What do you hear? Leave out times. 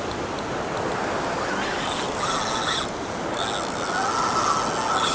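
Shimano Saragosa spinning reel working under the strain of a hooked shark, its mechanism running loud and steady with no break.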